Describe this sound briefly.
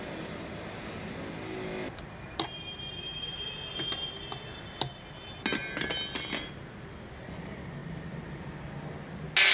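A few knocks and clicks.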